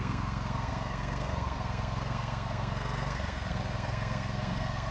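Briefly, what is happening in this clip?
Small garden tractor engine running steadily under load as it tows a lawn roller.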